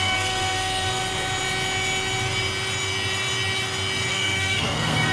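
Small handheld electric rotary tool running with a faint, steady high whine; its pitch shifts about five seconds in.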